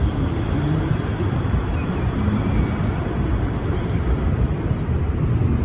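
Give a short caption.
Steady city street noise with passing road traffic.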